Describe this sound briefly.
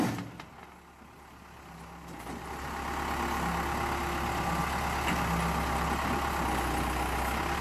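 Case 580 Super L backhoe loader's diesel engine running steadily while the loader arm and bucket are worked.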